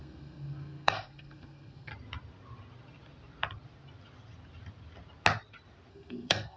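Plastic clips of a Jumper EZbook X3 laptop's bottom cover snapping loose as the cover is pried off by hand: four sharp snaps a second or two apart, with fainter ticks between.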